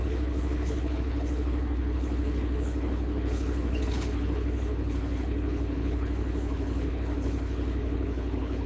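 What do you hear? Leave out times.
LiAZ-677MB city bus engine running steadily, a loud low hum that holds its pitch.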